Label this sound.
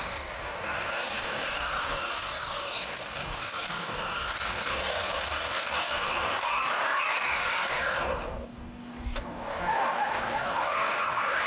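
RC car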